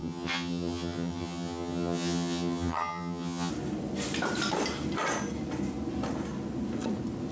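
Cast metal intake manifold being handled and set onto a bare cylinder head on a workbench: light metal clinks, a sharp ringing knock about three seconds in, then a short clatter of metal on metal. A steady low hum runs underneath.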